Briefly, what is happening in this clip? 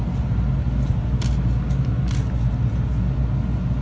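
Slime being squeezed, folded and stretched by hand, giving scattered small clicks and crackly pops. A steady low hum runs underneath and is the loudest sound.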